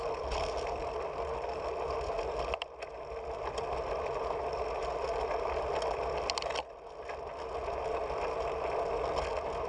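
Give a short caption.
Steady rushing wind and tyre noise from a bicycle rolling along an asphalt road, heard from a handlebar-mounted camera.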